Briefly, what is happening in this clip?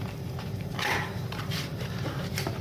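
Cardboard box being opened by hand, its flaps pulled and torn: a string of light clicks and rustles.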